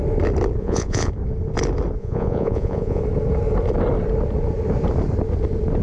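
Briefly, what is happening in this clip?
Wind rushing over the microphone of a camera on a moving bicycle, with a steady hum underneath. Short rattling crackles break in a few times.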